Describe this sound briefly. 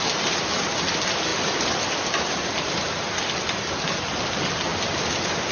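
A steady, even rain-like hiss with scattered faint ticks, unchanging throughout.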